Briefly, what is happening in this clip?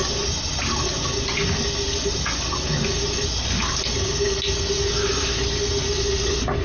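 Water running steadily from a bathroom sink tap.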